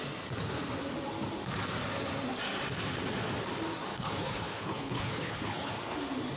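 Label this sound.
floor impacts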